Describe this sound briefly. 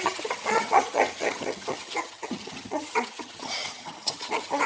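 Newborn Hovawart puppies, about eleven days old, squeaking and whimpering as they jostle at their mother's teats to nurse.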